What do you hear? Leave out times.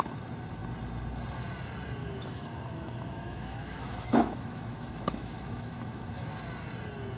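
Tennis balls being hit in a steady drill.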